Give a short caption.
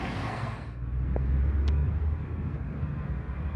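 Road traffic with cars and route buses passing, tyre noise swelling and fading over a low engine hum.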